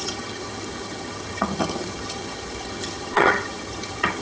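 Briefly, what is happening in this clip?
Small glass prep bowls clinking and knocking against a blender cup and being set down on a wooden counter as spices are tipped in. There are about a dozen separate sharp clinks.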